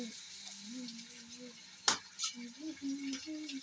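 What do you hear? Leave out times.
A metal spoon stirring food in a metal cooking pan, scraping and clinking against it, with a light sizzle of frying underneath. A few sharp metallic clanks stand out.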